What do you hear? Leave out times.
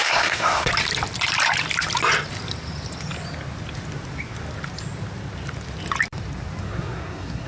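Water splashing and sloshing in a stainless steel basin as a whole plucked chicken is washed by hand.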